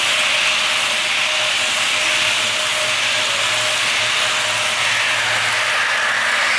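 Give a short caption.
HO scale double-stack container cars rolling along model track: a steady rushing hiss of metal wheels on rails, with a faint steady hum underneath.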